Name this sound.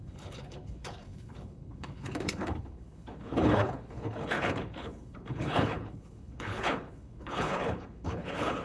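drain hose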